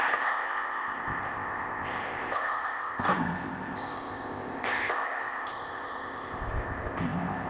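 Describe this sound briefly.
Handball rally in a four-wall court: the rubber handball smacking off hands and walls in about five sharp, echoing cracks spread over the span, with short high squeaks of sneakers on the hardwood floor in between.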